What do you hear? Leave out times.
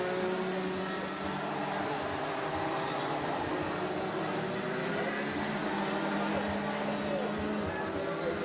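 Racing karts' 125 cc single-cylinder two-stroke engines running on track, their pitch rising and falling as they brake and accelerate through the corners.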